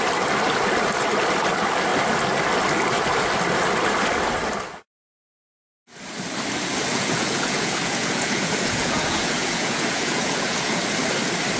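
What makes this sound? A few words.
stream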